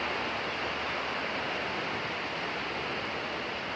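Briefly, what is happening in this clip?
Steady rush of a swollen river in flood, its muddy water running over its banks and across the fields.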